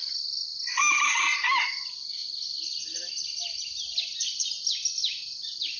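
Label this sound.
rooster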